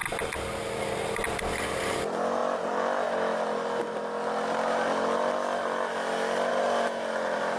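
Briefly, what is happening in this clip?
An ATV engine runs under load while driving through water, with frequent sharp splashes and knocks.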